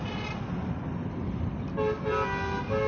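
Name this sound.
vehicle horn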